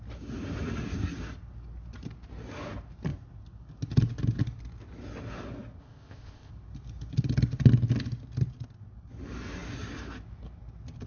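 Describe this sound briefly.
Sponges loaded with a foamy soap and baking-soda paste being squeezed and worked by hand: a run of wet, crackling squelches of varying length.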